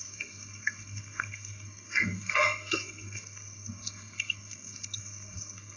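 Cubed potatoes frying in hot ghee in a nonstick pan: a steady high sizzle dotted with small crackles and pops, with a short clatter about two seconds in.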